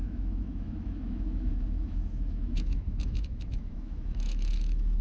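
Steady low engine and road rumble of a car being driven, heard from inside the cabin. A cluster of short clicks comes about two and a half seconds in, and a brief hiss near the end.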